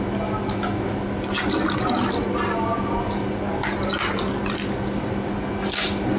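Chunks of raw beef dropped by hand into wet spice paste in a wok, making a few irregular wet plops and slaps. A faint steady low hum runs underneath.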